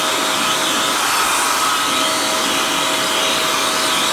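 RAYBAO 1300 W handheld car dryer blower running steadily: a loud rush of air over a steady motor whine.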